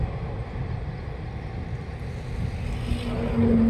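Steady low rumble of a goods train of open-top wagons rolling past. A short horn-like tone sounds near the end.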